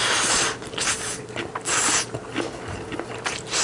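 Noodles being slurped and chewed: black-bean-sauce instant noodles drawn into the mouth in about four hissing slurps, the first the longest, with small wet clicks of chewing between them.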